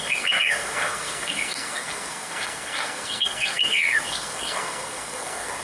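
Red-whiskered bulbul singing: two quick phrases of short, descending whistled notes, about half a second in and again near three and a half seconds in, with fainter calls between.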